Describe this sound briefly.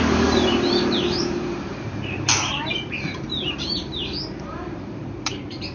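White-rumped shama singing: short phrases of rising and falling whistles mixed with quick clicking notes, coming in scattered bursts with pauses between them, over a steady low background rumble.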